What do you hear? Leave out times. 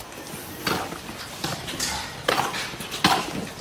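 Weaned piglets moving about on a concrete pen floor, their small hooves making an irregular clatter of sharp clicks and knocks.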